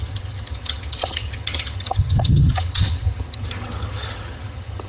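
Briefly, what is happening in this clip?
Computer keyboard typing and mouse clicks, irregular light clicks.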